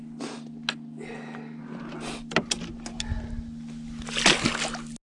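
Handling noise from baiting a hook and handling a catfish in a boat: scattered clicks and knocks over a steady low hum, with a louder brief rustling rush about four and a half seconds in. The sound cuts out briefly near the end.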